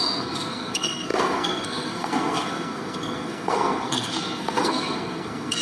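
Tennis rally on an indoor hard court: sharp racket strokes and ball bounces about every second or so, with short high squeaks of shoes on the court in between.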